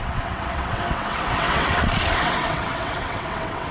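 Time-trial bicycle passing close by at speed: a rush of tyres and wheels swells to a peak about two seconds in and fades as the rider goes away.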